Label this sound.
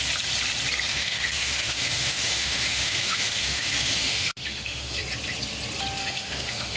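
frying food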